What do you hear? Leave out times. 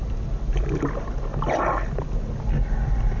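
Sea water lapping and splashing right at the microphone at the ocean surface, in irregular slaps, over a steady low rumble.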